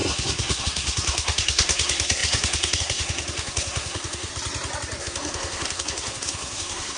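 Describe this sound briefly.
Engine-driven stone-grinding machine running steadily with a fast, even beat and some clatter.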